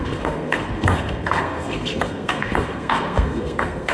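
A table tennis rally: the ball clicks sharply off the bats and the table, about three clicks a second at an uneven rhythm.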